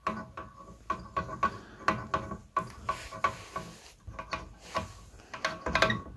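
Cam-operated mechanical step attenuator of a Schlumberger FS30 signal generator being turned by hand: a run of irregular clicks from its detent and switch contacts, with a faint metallic ring, a little louder near the end.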